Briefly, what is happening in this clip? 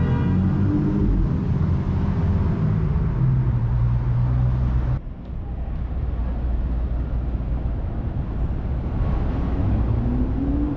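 Busy city street ambience: a steady rumble of car traffic.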